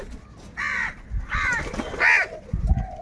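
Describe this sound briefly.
A flock of house crows cawing.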